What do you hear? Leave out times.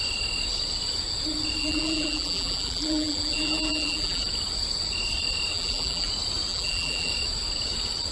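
Night-time nature ambience: crickets chirping in a steady, regular rhythm.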